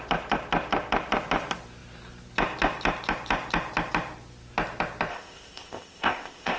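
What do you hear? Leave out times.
Chef's knife slicing mushrooms on a wooden cutting board.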